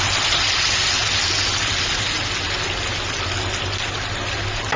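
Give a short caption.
Water poured from a glass into a hot frying pan of sautéed vegetables: a steady hiss that slowly fades.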